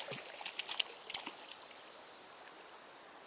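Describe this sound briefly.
Steady rush of a flowing river.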